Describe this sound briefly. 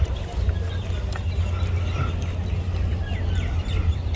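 Outdoor background: a steady low wind rumble on the phone's microphone, with faint, scattered bird chirps and a few light clicks.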